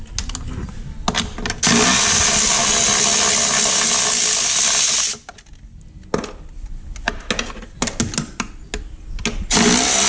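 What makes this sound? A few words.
power tool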